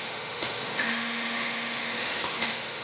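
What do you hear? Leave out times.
Automatic beehive-frame drilling machine running with several drills at once.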